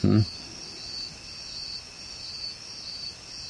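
Crickets chirring steadily in the background, a continuous high-pitched trill, with a short 'hmm?' from a man's voice just after the start.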